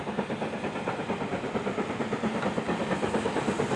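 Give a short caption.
Steam-hauled passenger train approaching, growing steadily louder.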